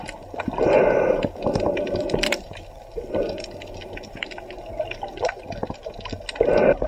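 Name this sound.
water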